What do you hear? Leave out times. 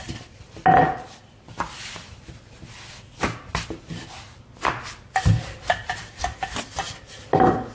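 Wooden rolling pin knocking and rolling on a worktop as layers of croissant dough are rolled out.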